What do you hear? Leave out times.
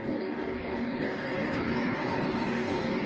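Green passenger train coaches rolling past close by, steel wheels running on the rails.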